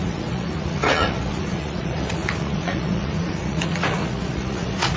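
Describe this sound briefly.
A frying pan turned over onto a metal paella pan.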